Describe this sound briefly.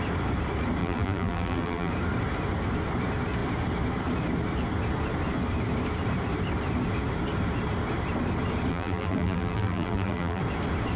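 Keikyu New 1000 series electric train running on the main line, heard from inside the front car behind the cab: a steady rumble of wheels on rail and running gear.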